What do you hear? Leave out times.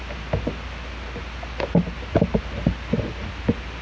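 Homemade slime being squeezed and kneaded by hand, giving a string of irregular sharp pops and clicks as air bubbles in it burst.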